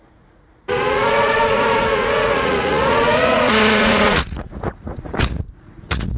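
FPV quadcopter's electric motors and propellers spinning up suddenly about half a second in, a loud whine whose pitch wavers with the throttle and jumps louder before cutting off abruptly. The drone then hits the ground and tumbles, with several sharp knocks.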